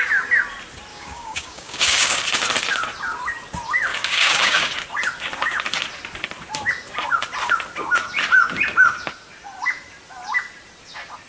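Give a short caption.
Small birds chirping and calling.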